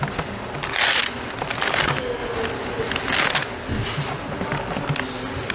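Pages of a Bible being leafed through, a few brief paper rustles and swishes as the passage is looked up.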